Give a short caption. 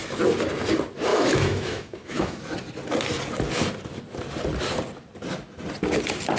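Cardboard keyboard box being opened by hand: irregular sliding, scraping and rustling of cardboard and paper.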